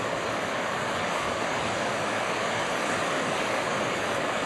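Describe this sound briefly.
Ocean surf breaking and washing onto a sandy beach: a steady rush of waves that swells slightly now and then.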